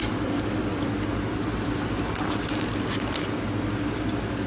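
Paper rustles and soft clicks as a thick paperback comic book's pages are flipped and the book is turned over, a few times between about two and three and a half seconds in, over a steady low hum.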